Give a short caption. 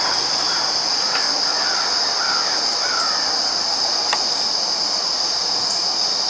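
Dusk insect chorus of crickets: a steady, unbroken high-pitched drone.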